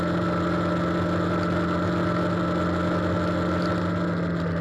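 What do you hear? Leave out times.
Vehicle engine running on the move.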